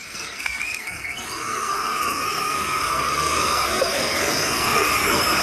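Electric RC car's motor whining at high speed as it climbs a sand dune with its tyres spinning in the sand. The whine rises in pitch at first, then holds steady and grows louder as the car comes closer, over a hiss of spraying sand.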